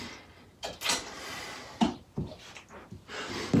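A man breathing hard while recovering between exercise intervals: short puffs of breath, with a small click about two seconds in and a low thud near the end.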